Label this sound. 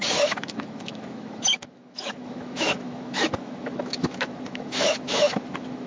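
impact driver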